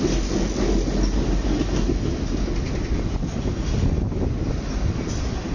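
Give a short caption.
Freight train of tank cars and covered hoppers rolling past: a steady rumble of steel wheels on the rails with occasional clicks.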